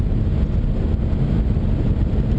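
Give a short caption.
A 2009 Kawasaki Ninja 250R's parallel-twin engine running at road speed under heavy wind rush on the microphone.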